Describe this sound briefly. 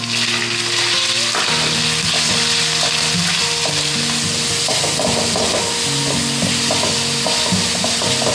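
Diced pork stir-frying in hot oil in a steel wok, sizzling throughout, stirred with a spatula that clicks and scrapes against the pan many times.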